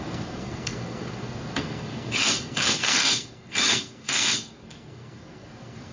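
Impact wrench with a 27 mm socket hammering the front axle nut onto the hub, in about five short bursts between one and a half and four and a half seconds in.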